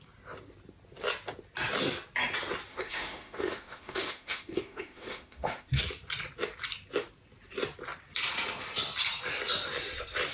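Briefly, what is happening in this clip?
A person chewing and crunching fresh raw vegetables and salad, many short crisp crunches in irregular runs.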